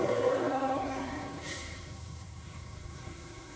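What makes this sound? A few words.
train horn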